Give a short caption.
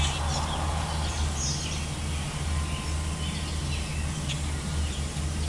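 Outdoor ambient noise.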